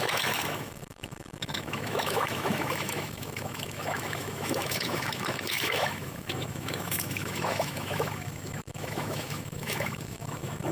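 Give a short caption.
Shallow seawater sloshing and splashing as feet wade and a metal crab hook probes the sandy bottom.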